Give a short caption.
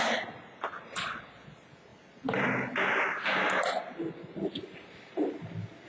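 Wooden chess pieces clacking down on the board and chess clock buttons being pressed after each move.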